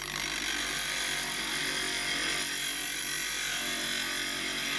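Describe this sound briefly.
Steel chisel being ground on a bench grinder's stone wheel.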